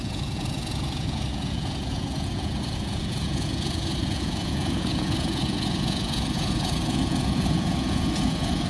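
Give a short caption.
Class 31 diesel-electric locomotive running light engine.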